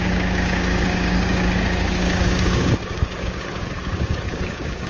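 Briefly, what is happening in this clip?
Mitsubishi L300 van's engine idling with a steady hum.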